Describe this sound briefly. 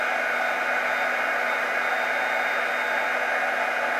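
Electric heat gun running steadily, its fan blowing a stream of hot air with a faint steady whine through the rushing air, as it heats a broadhead's shank and head insert for hot melt glue.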